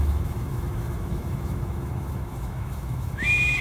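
A sheepdog handler's short whistle command near the end, rising then held at a high pitch for about half a second, over faint outdoor background.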